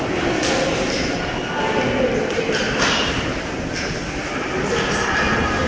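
Crinkling and rustling of shredded plastic snack wrappers being grabbed by the handful and pushed into a cloth pillow casing, with a few sharper crackles. Faint voices in the background.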